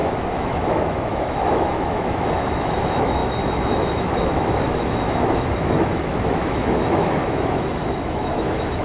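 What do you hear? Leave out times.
Steady running noise of a JR 223 series electric train, heard from inside the front car, with a faint high steady tone above it.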